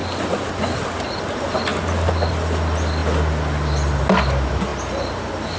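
A single sharp knock about four seconds in as hive equipment is handled, over quiet outdoor background with a faint steady low hum.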